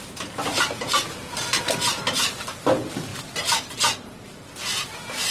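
Irregular clatter and rustling of food-stall handling: a thin plastic bag being opened and a takeaway bowl being handled, with utensils clinking against steel counter trays.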